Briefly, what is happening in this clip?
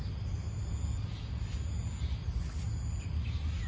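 Outdoor ambience: a steady high-pitched insect drone with an evenly pulsing insect call, scattered faint bird chirps, and a low steady rumble underneath.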